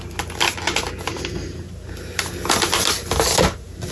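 Soft scattered clicks and taps of packaged scrapbook die-cut and embellishment packs being handled and set down on a table, with a louder tap about three and a half seconds in.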